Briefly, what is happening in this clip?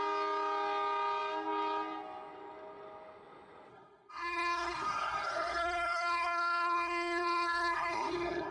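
Indian Railways locomotive air horns: a run of separate long horn blasts from different diesel and electric locomotives, each a chord of steady tones. Between them comes the rumble and clickety-clack of a passing train. Two of the horns slide down in pitch near their ends.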